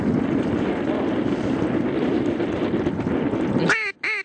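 Steady rushing wind noise buffeting the microphone over open water. About four seconds in, a few short wavering pitched sounds are heard, broken by two brief dropouts.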